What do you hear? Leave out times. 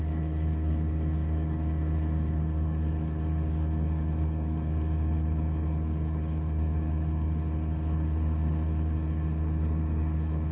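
Steady drone inside the cabin of an Airbus A320 airliner in flight: the engines' deep hum with several steady tones over a rush of airflow, unchanging throughout.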